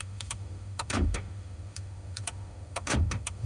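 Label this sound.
door lock actuator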